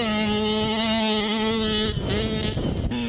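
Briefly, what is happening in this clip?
Small dirt bike engine revving up and down, its pitch climbing and dropping again and again as it accelerates and shifts gears, with steady stretches at constant revs.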